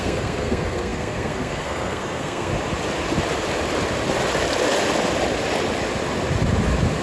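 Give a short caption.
Ocean surf and wind: a steady rushing noise that swells in surges several times as waves break.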